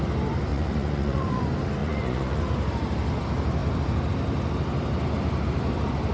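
Helicopter cabin noise: the engine and rotor make a steady low drone with a fast, even rotor beat, heard from inside the cabin.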